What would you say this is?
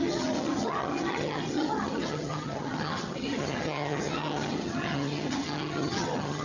Soundscapes > Other
children at school in Tunisia coutriside
Children voices in a semi reverberated accoustic. Morning time, before the lesson. Arabic and some french words, girls and boys Children between 5 and 12 and some adult voices. Foot steps on dusty concret floor.
children, school, playground, courtyard, class, field-recording, kindergarten, countryside, Tunisie, kids, El-Kef, Tunisia, school-yard